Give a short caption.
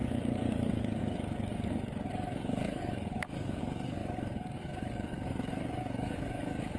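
Dirt bike engine ridden hard over rough ground, revving up and falling back again and again as the rider works the throttle.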